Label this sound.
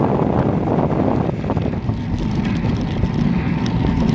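wind noise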